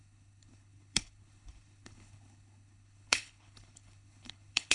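Sharp plastic clicks from a two-part plastic-and-rubber phone case as its fold-out kickstand is worked: one about a second in, another a little after three seconds, and two close together near the end.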